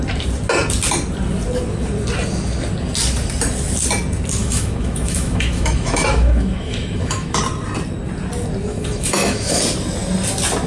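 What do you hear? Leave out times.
Metal spoons clinking and scraping against bowls and plates as food is served and eaten at the table: scattered light clinks.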